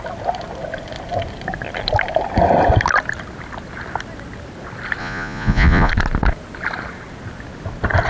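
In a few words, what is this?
water splashing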